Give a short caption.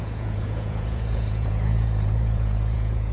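Cars and vans in a slow procession driving past over a wet cobbled lane, engines running.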